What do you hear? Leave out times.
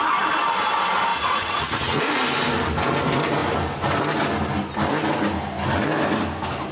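A drift car's LS V8 engine being cranked over and started.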